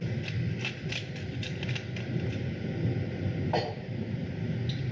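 Hand pepper mill being twisted, a rapid crackling run of small clicks for about two seconds as peppercorns are ground, then a single knock a little later.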